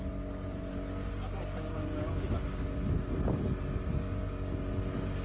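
Small motorboat's engine running steadily under way, a continuous even drone.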